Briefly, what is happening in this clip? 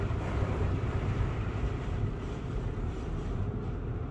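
Automatic tunnel car wash heard from inside the car: water spraying and wash machinery working over the car in a steady rushing noise with a low rumble.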